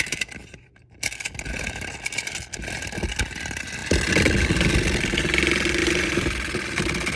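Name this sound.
wind-up toy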